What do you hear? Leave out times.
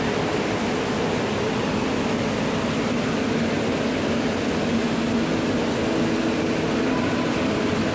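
Steady, even roar of an indoor water-park pool hall: air handling and running water with a faint hum, unchanging throughout.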